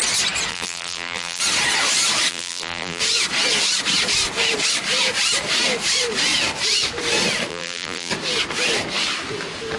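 Long carbon fishing pole being shipped out hand over hand with a pole cup of groundbait on the end, each push a short rasping rub of the pole sliding, about three a second, tailing off near the end.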